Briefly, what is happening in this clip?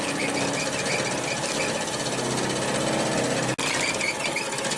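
Tannery finishing machine running, its motor-driven roller drum spinning as a sheepskin is pressed against it. A steady motor hum and rattle, with a thin high whine that comes and goes.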